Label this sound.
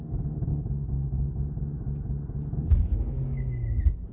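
car engine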